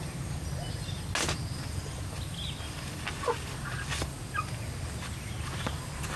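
Two chickens giving a few short squawks, falling in pitch, as they are caught and picked up by the legs, with a sharp knock about one and a half seconds in and a few lighter clicks and knocks.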